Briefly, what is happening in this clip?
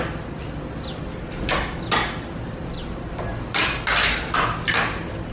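Protective plastic film crackling as it is peeled off a replacement laptop battery, with scattered sharp clicks and taps of the battery pack being handled, in short clusters.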